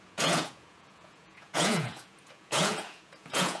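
Handheld stick blender pulsed in four short bursts while puréeing cherries, the motor speeding up and dropping away with each pulse.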